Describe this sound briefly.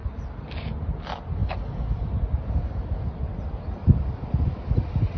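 Wind buffeting the microphone.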